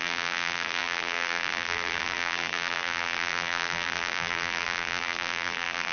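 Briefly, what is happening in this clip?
Audience applause for a choir.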